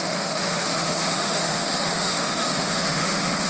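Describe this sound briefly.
Diesel engine of a small walk-in mini combine harvester running steadily as the machine cuts and threshes grain.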